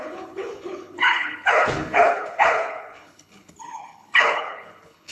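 A golden retriever barking in excited, irregular barks, about five of them, eager for its food at feeding time.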